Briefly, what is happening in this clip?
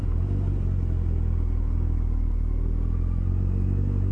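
Kawasaki Concours 14's inline-four engine running at low, fairly steady revs as the motorcycle rides slowly.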